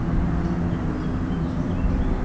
bikers along mosel river - Alf, bikers along mosel river
recorded may 31, 2008 - project: "hasenbrot - a private sound diary"